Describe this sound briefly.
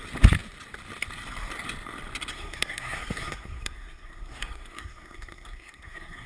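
Ice skate blades scraping and carving over rough outdoor pond ice, close up, with scattered clicks and taps from hockey sticks.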